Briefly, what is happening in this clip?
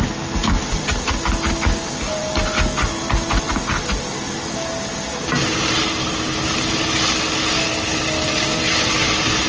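Ground pork sizzling in a frying pan as it is stirred with a spatula.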